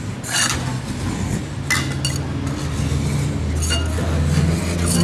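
Metal spatula scraping and clinking on the steel cold plate of a rolled ice cream pan, with several sharp clinks about a second apart over a low steady hum.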